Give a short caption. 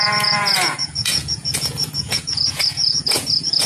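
Insects trilling steadily in a high, fast-pulsing chirr.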